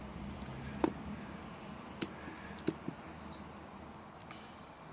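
About four light clicks and taps of cardboard-and-plastic coin holders being set down and picked up on a felt board, the loudest about a second in, over a steady low background.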